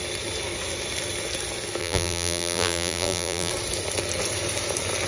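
Freshly added raw mutton pieces sizzling steadily as they fry in hot oil with browned onions and whole spices in a pressure cooker pot. A single knock comes a little over one and a half seconds in.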